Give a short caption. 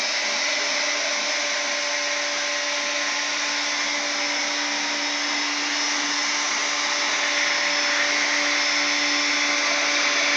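Wood router motor on a CNC router running at steady high speed, a 1/8-inch ball-nose bit taking a light finishing pass through the wood: a steady hum under a high whine and hiss.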